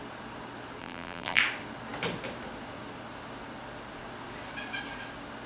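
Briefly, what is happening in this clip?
A pool shot.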